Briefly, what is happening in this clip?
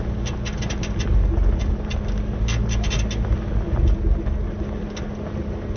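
Jeep 4x4's engine running on a rough trail, its pitch shifting as the throttle changes.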